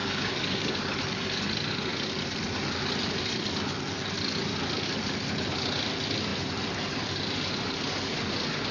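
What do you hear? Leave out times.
Candy packing machine running steadily: an even mechanical noise with a constant hum.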